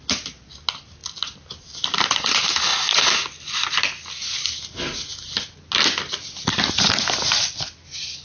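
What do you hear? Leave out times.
Soft plastic wrapper of a pack of baby wet wipes crinkling and rustling in irregular bursts as it is handled, with tearing sounds as the pack is opened.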